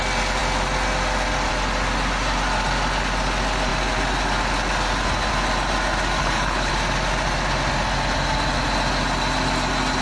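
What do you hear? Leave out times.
2011 Case IH Magnum 280 tractor's six-cylinder diesel engine idling steadily.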